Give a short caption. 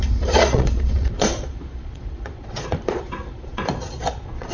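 Hands handling the plastic back of a computer monitor and its stand: scattered light plastic clicks and rubbing.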